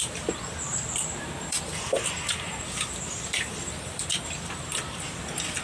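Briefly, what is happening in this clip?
Santol fruit being eaten.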